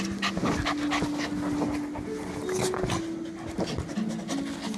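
Dogs play-fighting: low play growls held for a second or more, with panting and several sharp snaps and scuffles.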